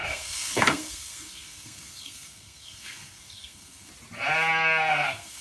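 One bleat from a farm animal, about a second long, near the end. Before it, loose hay rustles and swishes as it is tossed with a pitchfork.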